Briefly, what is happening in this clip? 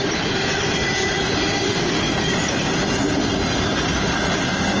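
BNSF freight train led by GE C40-9W locomotives passing close by.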